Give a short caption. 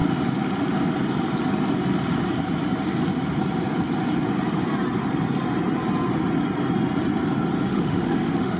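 A large iron kadai of mirchi bajji fritters deep-frying in oil, a steady sizzle over a low rumble.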